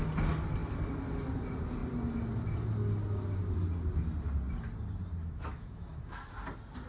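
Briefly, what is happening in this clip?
LVS-86K articulated tram running on its rails: a low rumble and hum of motors and wheels that fades as the tram slows toward a stop.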